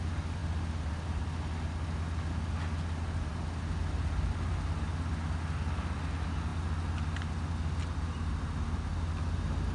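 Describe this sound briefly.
Steady low rumble of road vehicles idling.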